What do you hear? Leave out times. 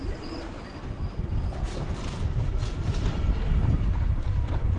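Steady low rumble of travel over brick paving with wind on the microphone.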